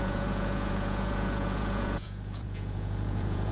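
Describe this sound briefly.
Kubota L4701 tractor's diesel engine running steadily, its pitch changing a few times.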